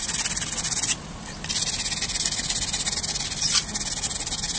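Sandpaper rubbed by hand over carved wood, smoothing the hollow of a wooden conch: a steady scratchy rasping that pauses briefly a little after a second in.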